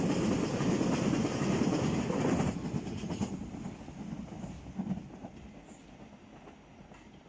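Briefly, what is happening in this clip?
Berlin U-Bahn train running past close by on the rails.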